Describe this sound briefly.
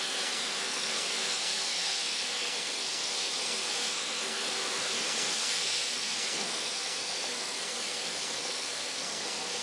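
Orbital floor sander running with a shop vacuum hooked to it for dust extraction: a steady hiss with a faint hum underneath.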